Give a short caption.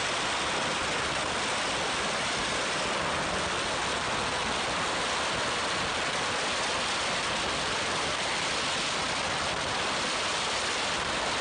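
A dense barrage of exploding firecrackers.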